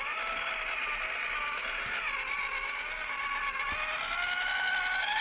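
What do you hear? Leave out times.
Electric motor and gearbox of a 1/24-scale RC crawler whining.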